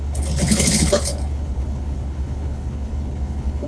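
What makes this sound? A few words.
sewing machine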